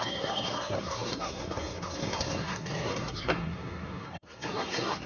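Wooden spatula stirring and scraping in a kadai as gram flour is sprinkled into hot sugar syrup, a steady scratchy rasp. The sound drops out briefly about four and a half seconds in.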